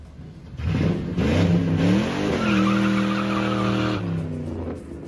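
Ford Mustang convertible engine revving hard as the car pulls away: it bursts in about half a second in, climbs in pitch, then holds a steady high note for a couple of seconds before easing off near the end. The tyres squeal along with it.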